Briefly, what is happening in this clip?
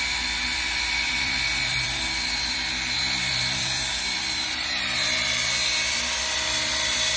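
Electric car polisher running steadily with an even motor whine, its round buffing pad working the paint of a car roof during paint correction.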